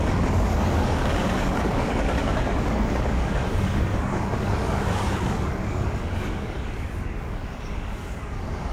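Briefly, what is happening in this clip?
Freight cars of a mixed manifest train rolling past close by.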